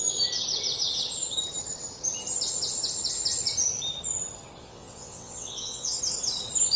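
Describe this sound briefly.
Birds singing.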